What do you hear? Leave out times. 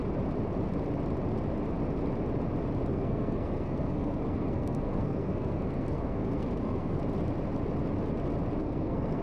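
Steady road and engine noise of a car driving, heard from inside the cabin.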